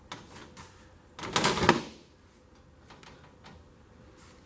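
Thin sheet-metal stovepipe flashing plate being handled and slid against a wooden lattice wall and its fabric: a few light taps, then a louder scraping rustle about one and a half seconds in.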